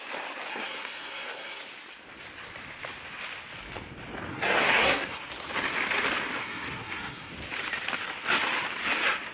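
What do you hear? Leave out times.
Skis sliding and scraping over packed snow: a steady, crackling hiss.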